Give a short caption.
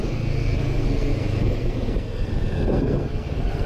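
Motorcycle running at road speed, heard from a camera mounted on the bike: a steady engine drone under wind and road noise, with irregular gusts of wind on the microphone.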